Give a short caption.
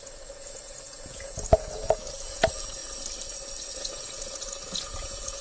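A thin stream of tap water running steadily into a ceramic bathroom sink.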